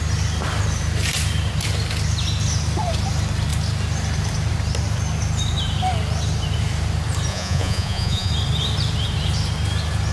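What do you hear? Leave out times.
Outdoor ambience.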